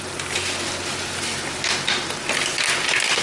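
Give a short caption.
Ground meat frying in a skillet with a faint sizzle, stirred and scraped with a wooden spatula in several short bursts of strokes.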